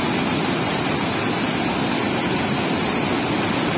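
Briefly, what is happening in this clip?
Turbulent whitewater pouring through a weir's sluice gate, rushing loudly and steadily.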